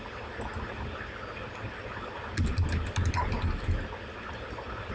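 Computer keyboard typing a single word: a quick run of key clicks lasting about a second and a half, starting about halfway through, over a steady low background hum.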